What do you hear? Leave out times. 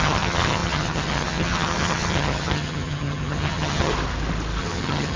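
Water rushing and splashing along the bow of a sailboat under engine power, over a steady low hum from the boat's motor, with some wind on the microphone.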